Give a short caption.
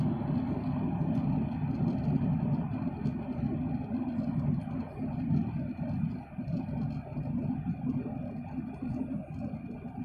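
Steady engine and airflow noise inside the cabin of a Boeing 737 MAX 8 airliner in flight.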